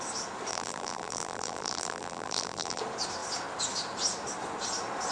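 Felt-tip marker squeaking across paper as a word is written by hand, in short, irregular strokes about three to four a second, over a steady faint hiss.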